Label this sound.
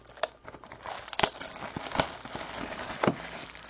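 plastic wrap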